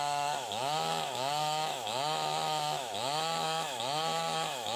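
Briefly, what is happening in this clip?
Two-stroke petrol chainsaw ripping a jackfruit log lengthwise along the grain.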